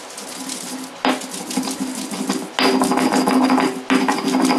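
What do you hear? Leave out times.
Stone roller grinding coconut mixture on a flat grinding stone by hand: rough stone-on-stone scraping with sharp knocks as the roller is worked back and forth.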